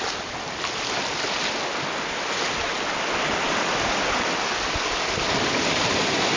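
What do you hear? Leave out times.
Surf washing onto a sandy beach.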